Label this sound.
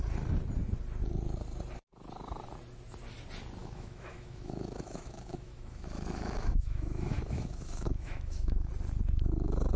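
cat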